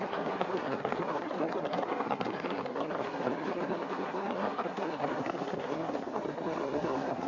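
A car driving along a dirt road: a steady rush of tyre and road noise mixed with wind on the microphone.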